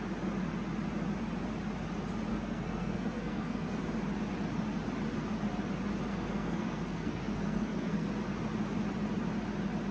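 Steady, unbroken hum and rush of a metro train standing at the platform, its onboard equipment running.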